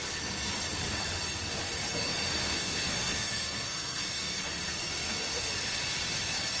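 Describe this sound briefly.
Freight train cars rolling past with their steel wheels screeching in several high-pitched squeals over the low rumble of the cars, a screech the uploader puts down to the train going over a switch.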